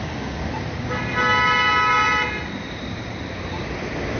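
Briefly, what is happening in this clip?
Traffic at a city intersection: vehicles pulling away with a rising engine note.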